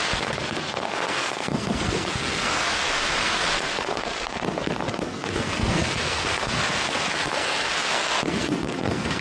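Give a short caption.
Aerial fireworks display: a rapid run of sharp bangs over a dense, continuous crackle.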